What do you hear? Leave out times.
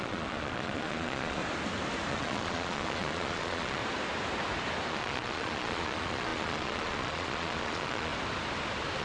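Steady rushing of a creek's small waterfall and cascade: a constant, even hiss of falling water.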